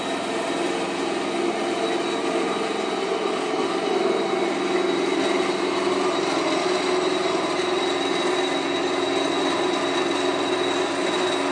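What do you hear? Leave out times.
A 7-inch horizontal metal-cutting band saw running, its blade sawing through a rectangular steel tube.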